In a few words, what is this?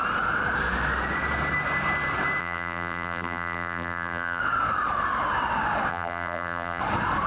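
siren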